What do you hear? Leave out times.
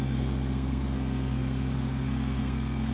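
Kubota LX2610 compact tractor's three-cylinder diesel engine running steadily, a low even hum.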